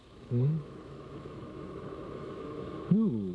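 Film dialogue: a voice speaks briefly about half a second in and again near the end, with a steady sustained sound in between.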